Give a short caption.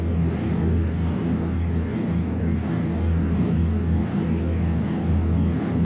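Propeller aircraft's engines and propellers droning steadily and loudly, heard inside the passenger cabin in cruise, with a slow, even throb in the low hum.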